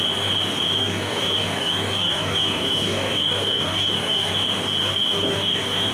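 A cricket chirping steadily in the background, a high pulsing tone, over a low steady hum.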